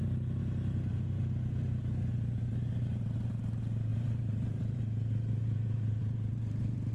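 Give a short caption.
Small dirt-bike engine running.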